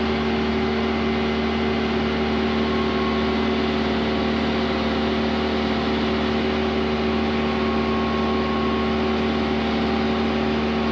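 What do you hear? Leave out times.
Excavator's diesel engine running at a steady speed, its steady hum unchanged while the boom lowers a load.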